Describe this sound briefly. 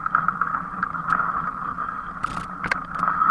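Mountain bike ridden over a muddy, rutted dirt track: a steady muffled rolling and rushing noise.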